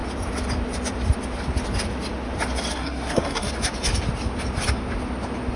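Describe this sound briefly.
Hands pressing and smoothing a paper label sticker onto a notebook page.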